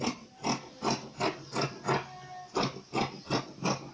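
Dressmaking scissors cutting through folded wax-print cotton fabric, about thirteen snips in a steady rhythm of two to three a second, with a short pause a little past the middle.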